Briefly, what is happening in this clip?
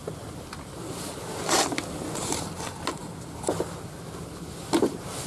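A few light clicks and short scrapes from small parts being handled during chainsaw repair work: about six in all, spread out.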